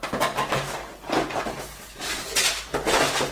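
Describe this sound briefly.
Product packaging being handled by hand: irregular rustling, scraping and light knocks from the box and its inner packing.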